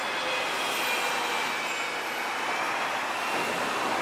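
City street traffic dominated by a passing tram: steady rolling noise with a faint high whine from its wheels and motor on the rails.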